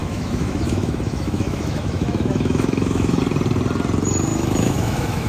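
Street traffic: a motor vehicle engine running close by. Its pitch rises and falls between about two and five seconds in, over a steady traffic hum.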